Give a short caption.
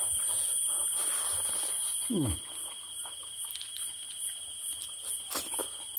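A person eating cooked snails with buffalo skin: scattered, irregular short clicks and smacking sounds. Under them runs a steady, high-pitched chirring of insects.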